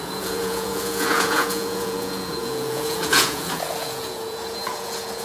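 Bissell PowerForce Helix Turbo upright vacuum running steadily over a shag rug, picking up dumped debris, with a few short crackles as grit is drawn into the nozzle, about one and a half seconds in and again at three and a half seconds.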